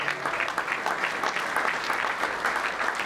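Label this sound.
applause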